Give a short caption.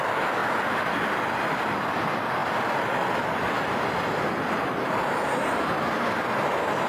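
Florida East Coast Railway double-stack container freight train rolling past at a grade crossing.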